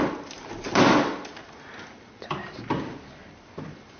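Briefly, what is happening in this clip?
Knocks and clatter on wood.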